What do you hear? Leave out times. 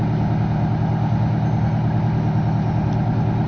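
Fire truck's engine idling with a steady low hum.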